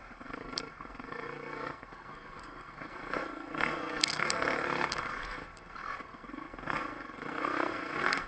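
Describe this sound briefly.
Honda dirt bike engine heard from on board, revving up and down as it is ridden over rough, rocky single-track, with sharp clatters of rocks and the bike's chassis now and then.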